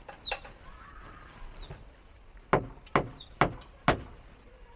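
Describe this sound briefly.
Sharp knocks on the wooden boards of a shed frame being fixed in place: a few lighter strikes early.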